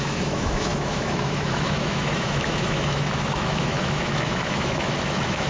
Boil water
The water boil in the pot.